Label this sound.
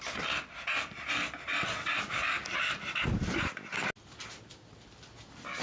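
dog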